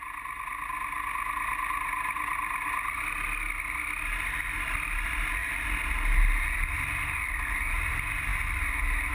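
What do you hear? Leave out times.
Triumph Tiger Explorer's three-cylinder engine running steadily as the bike rides a rough gravel track, mixed with tyre and wind noise, picked up by a camera mounted low by the front wheel.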